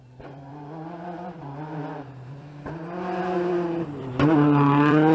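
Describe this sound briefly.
Rally car at full throttle on a gravel stage.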